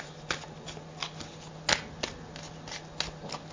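Tarot cards handled on a tabletop: faint, irregular soft clicks and slides of card against card and table, the sharpest about one and a half seconds in.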